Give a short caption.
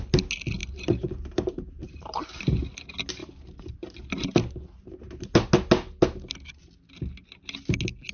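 Irregular clicks, knocks and scrapes as a Teamgee H5 electric skateboard hub motor is forced onto its truck axle by hand, a tight fit without grease.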